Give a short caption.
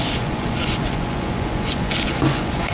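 Irregular clicks, taps and rustles of a sheet of paper and alligator clips being handled, over a steady hiss with a faint steady tone underneath.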